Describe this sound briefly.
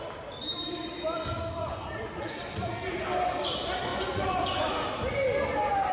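Basketball game on an indoor hardwood court: the ball bouncing repeatedly as it is dribbled, with many voices calling and shouting, all echoing in a large gym.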